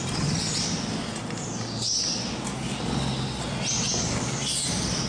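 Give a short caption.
Gouldian finches in a cage calling.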